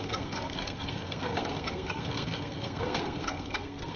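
Manual wheelchair being pushed along an asphalt road. Its wheels roll with a steady rattling rumble, and a sharp click comes about every one and a half seconds.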